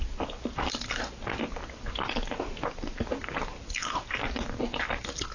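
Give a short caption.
Close-miked chewing and biting of a soft Nutella financier: a dense, irregular run of small wet mouth clicks and smacks, picked up by a mic clipped at the collar.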